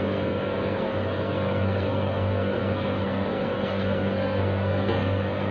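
Steady low electrical or mechanical hum over an even hiss, with a single faint click near the end.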